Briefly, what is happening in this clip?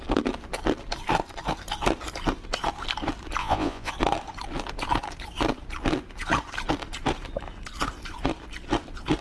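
A person biting and chewing a crunchy pineapple-shaped snack: many quick crunches in close succession, with mouth sounds between them.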